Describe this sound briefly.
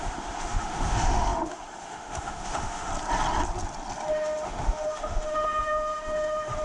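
Mountain bike rolling downhill over a wet, muddy, rutted dirt track: tyre noise and rattling of the bike, with wind rumbling on the camera microphone.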